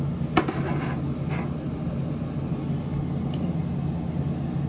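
Steady low hum of a running ceiling fan, with a single sharp click about half a second in.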